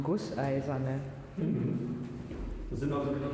Amtshaus Pelkum, Hamm, Germany - Ilsemarie von Scheven talks local history in situ
Wir besuchen das Amtshaus Pelkum mit der ehemaligen Stadtarchivarin Ilsemarie von Scheven. Die 93-jährige führt uns entlang ihrer Erinnerungen durch das Gebäude. Treppenhaus und Flure wecken Erinnerungen; die meisten Räume weniger; Eine Reise entlang Frau von Schevens Erinnerungen in eine Zeit, als hier im Haus das Archiv der neuen kreisfreien Stadt Hamm untergebracht war bzw. unter den achtsamen Händen von zwei, Zitat von Scheven, „50-jährigen Seiteneinsteigerinnen ohne Fachausbildung“ wieder entstand; buchstäblich wie ein Phoenix aus der Asche. Ein „Ersatzarchive für die Stadt aufzubauen“ lautete der Auftrag der Frauen. Das Archiv der Stadt war in den Bomben des Zweiten Weltkriegs mit dem Stadthaus verbrannt; als einziges in Westfalen, wie Frau von Scheven betont.
Wo die Erinnerung uns verlässt, erkunden wir, was im Gebäude jetzt so alles zu finden ist. Der Bürgeramtsleiter selbst, Herr Filthaut gewährt uns Zutritt und begleitet uns.
Nordrhein-Westfalen, Deutschland, 4 November 2014